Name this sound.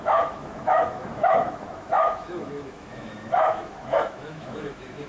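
dog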